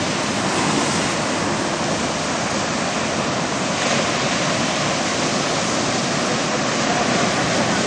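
Surf breaking on a sandy beach: a steady rush of waves, swelling slightly a few times.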